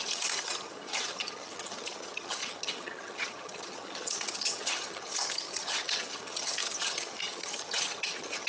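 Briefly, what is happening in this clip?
Clear jelly slime packed with uncooked rice grains, kneaded and squeezed by hand: crunching with sharp crackles.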